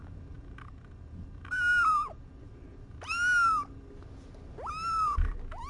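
Young kittens mewing: four high-pitched cries of about half a second each, in quick succession, the last two close together. There is a short low bump about five seconds in.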